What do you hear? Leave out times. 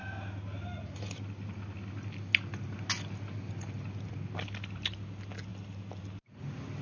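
Metal spoon and chopsticks clinking now and then against a plate during eating, over a steady low hum.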